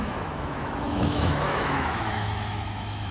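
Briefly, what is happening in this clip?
A car driving past.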